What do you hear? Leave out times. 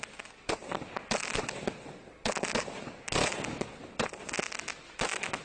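Fireworks set off at close range.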